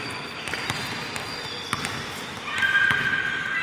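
Basketball being dribbled on an indoor hardwood court, with repeated bounces amid the game's background noise. A high, drawn-out squeal comes in near the end.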